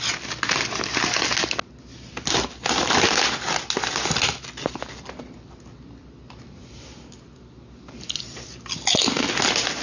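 A foil-lined chip bag crinkling as a hand reaches in, then loud crunching and chewing of a kettle-cooked potato chip in the last couple of seconds.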